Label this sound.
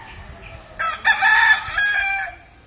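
rooster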